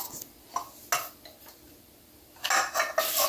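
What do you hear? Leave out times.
Clinks and knocks of a pour-over coffee dripper and cup being handled and set down: scattered sharp clicks.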